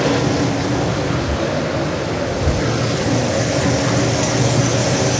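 Hot oil in a commercial deep fryer sizzling and bubbling around soft-shell crab frying in a wire basket, a steady hiss that grows stronger about four seconds in, over the steady run of the kitchen's exhaust hood fan.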